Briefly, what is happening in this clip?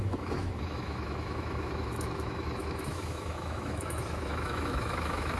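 Scania G270 truck's diesel engine idling, heard from the cab.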